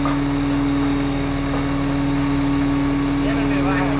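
Crane engine running at a steady speed, a constant even hum, while it holds a steel frame aloft on its hook.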